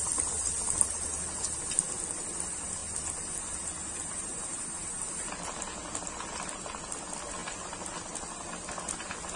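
A breadcrumb-coated vegetable cutlet deep-frying in oil heated to medium: a steady sizzle with fine crackling, slowly easing off.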